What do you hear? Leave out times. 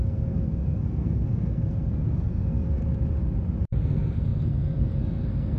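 Airliner's jet engines at takeoff power, heard inside the cabin: a loud, steady rumble with a faint, thin steady whine.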